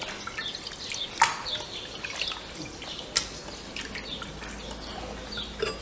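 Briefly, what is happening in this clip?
Water splashing and dripping as raw meat is rinsed and squeezed by hand in a bowl of water, with a few sharp splashes.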